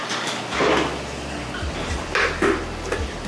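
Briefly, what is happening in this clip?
Kitchen clatter: pans and metal utensils knocking and clinking in irregular separate strikes.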